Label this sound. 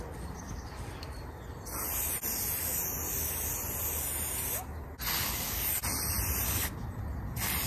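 spray can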